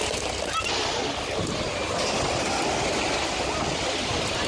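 Ocean surf washing onto the beach, a steady rushing noise, with a few sharp clicks in the first second.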